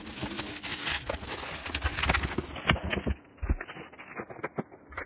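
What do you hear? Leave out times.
Cardboard shipping box being handled and opened by hand: irregular scrapes, taps and rustles as the packing tape is peeled and cut.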